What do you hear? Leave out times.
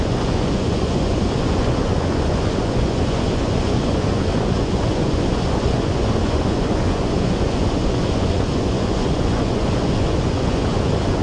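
Loud, steady wind noise buffeting the microphone in flight, an even low rushing without any change or break.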